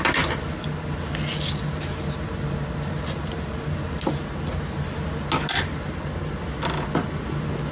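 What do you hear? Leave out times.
Scissors snipping washi tape and small handling clicks.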